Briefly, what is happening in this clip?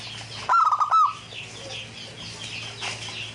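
Zebra dove (perkutut) cooing.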